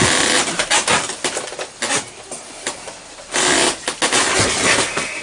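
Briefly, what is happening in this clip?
Irregular clicks and rustling close to the microphone.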